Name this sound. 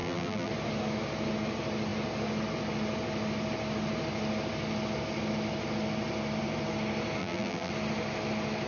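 band sawmill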